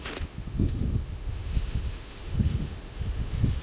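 Low, uneven rumble of wind buffeting the microphone, swelling a few times, with a light rustle over it.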